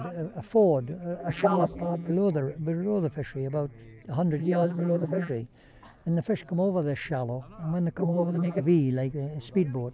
Paxton, Scottish Borders, UK - River Voices - George Purvis, Paxton
Field interview with George Purvis, skipper at Paxton netting station, one of the last two netting stations on the River Tweed in the Scottish Borders.
George talks about reading the river, the fish and the wind, and his many years' experience of net fishing.
5 September 2013